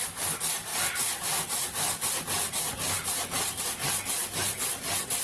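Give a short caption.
Crosscut hand saw cutting through wood in a fast, even rhythm of back-and-forth strokes.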